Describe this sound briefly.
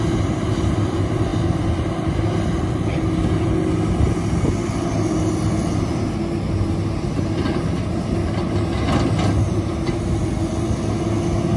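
Kobelco SK350 hydraulic excavator's diesel engine running steadily as the machine digs and loads a dump truck, a constant engine drone without pauses.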